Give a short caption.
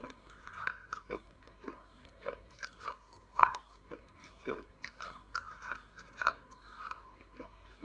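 Close-miked eating of a crunchy snack: irregular sharp crunches as it is bitten, with steady chewing between them.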